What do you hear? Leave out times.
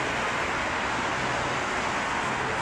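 Steady loud roar of a Boeing 777-300ER's two GE90-115B turbofans at takeoff thrust, as the jet rolls, lifts off and climbs away, mixed with road traffic noise.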